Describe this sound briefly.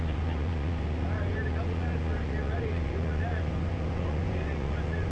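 Steady drone of a small jump plane's engine and propeller heard inside the cabin during the climb, with muffled voices talking under it.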